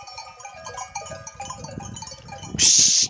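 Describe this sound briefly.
Sheep and goats of a grazing flock bleating.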